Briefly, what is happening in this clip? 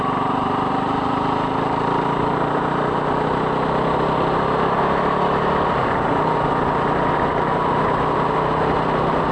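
A vehicle driving along a road that turns from pavement to gravel: engine running with tyre and road noise that grows steadily louder as it goes.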